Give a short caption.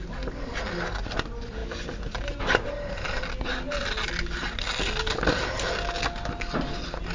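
Small craft scissors snipping paper in many short, irregular cuts, fussy-cutting around a printed leaf and flower.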